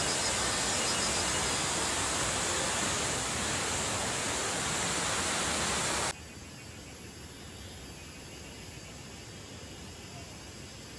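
Steady rush of fast-flowing river water. About six seconds in it cuts abruptly to a quieter, softer rushing hiss.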